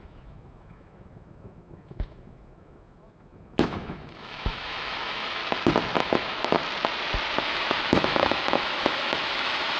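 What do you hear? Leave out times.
Aerial firework shells bursting.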